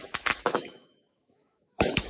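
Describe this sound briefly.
Firework barrage going off: a rapid string of sharp bangs and crackling.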